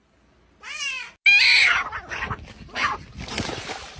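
A cat meows about half a second in, then gives a loud, harsh yowl followed by two shorter cries. Water splashing comes in near the end.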